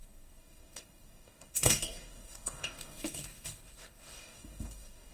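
Small hard clicks and rattles of plastic and a circuit board as the board is worked loose from its plastic mounting. The loudest click comes about one and a half seconds in, with lighter ticks scattered after it.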